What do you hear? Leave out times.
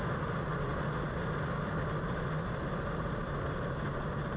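BMW R nineT Racer's air/oil-cooled boxer twin running steadily at cruising speed, with wind and road noise rushing over the microphone.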